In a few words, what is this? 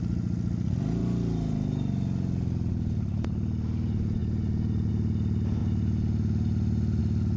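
motorcycle engine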